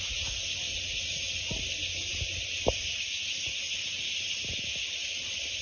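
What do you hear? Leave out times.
Steady, high-pitched insect chorus from the pine forest, a hiss-like drone with a faint pulsing shimmer on top. A few soft footsteps on grass sound underneath.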